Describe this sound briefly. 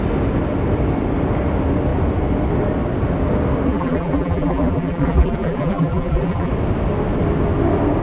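Steady low rumble of an underground metro station.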